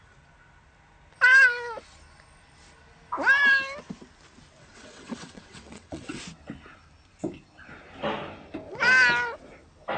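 Kittens meowing: three loud, high meows about a second and a half, three, and eight and a half seconds in, with light knocks and scuffles of play in between.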